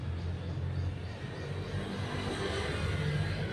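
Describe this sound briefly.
Steady low background rumble.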